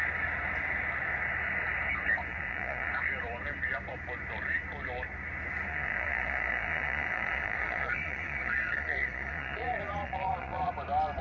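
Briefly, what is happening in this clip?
Xiegu X6100 HF transceiver's speaker hissing with 20-meter band static through its narrow receive filter, while tuning, with faint sideband voices coming and going in the noise.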